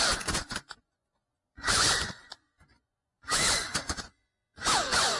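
FPV quadcopter motors whining, their pitch swooping quickly up and down with the throttle. The sound cuts off abruptly into dead silence three times between short bursts, and the whine returns for good near the end with fast falling glides.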